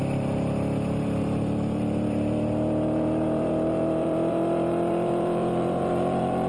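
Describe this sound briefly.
2008 Audi RS4's 4.2-litre V8 through a Milltek exhaust, heard from inside the cabin at track speed.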